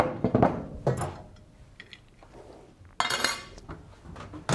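Glass microwave turntable plate and roller ring clinking and clattering as they are handled and set down on a wooden bench, in several short bursts, with one sharp knock near the end.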